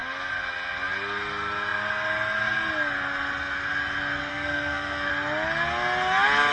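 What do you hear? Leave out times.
Snowmobile engine running under throttle while riding.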